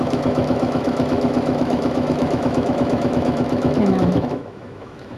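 Domestic sewing machine stitching fast and steadily while free-motion quilting with a ruler foot, the needle clattering in a rapid even rhythm over the motor's hum. The motor slows just after three and a half seconds in and stops a little later.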